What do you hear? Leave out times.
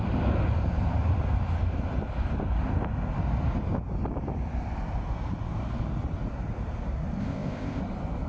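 Airbus A320-family airliner's twin jet engines at takeoff thrust during the takeoff roll.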